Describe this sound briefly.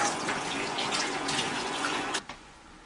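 Handheld shower head spraying water onto a soapy dachshund in a plastic dog bathtub, rinsing off the shampoo.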